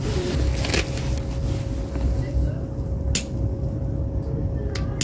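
Propane melting furnace running with a steady low rumble and hum, with a short hiss about half a second in and two sharp clicks about two seconds apart.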